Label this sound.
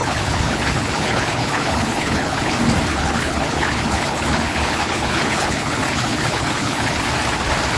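rain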